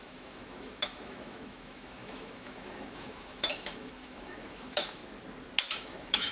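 A metal utensil clinking and scraping against a glass bowl while chocolate pudding with banana is scooped out. There are about five sharp clinks, spread irregularly.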